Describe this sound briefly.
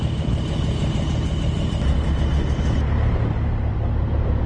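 Heavy diesel truck engines running, in a string of clips with abrupt cuts between trucks.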